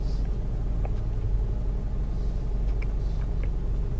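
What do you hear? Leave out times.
Steady low hum of room tone with a few faint, light taps and clicks from fingers working a smartphone touchscreen on a table.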